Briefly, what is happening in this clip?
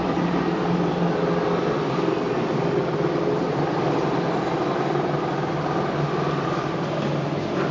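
Steady mechanical drone with a constant low hum, the background noise of a motorcycle race pit lane.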